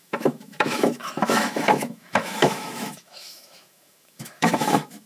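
Sliding doors of a wooden Breyer toy horse barn being slid open and shut by hand several times, scraping along their track with a few sharp knocks as they stop.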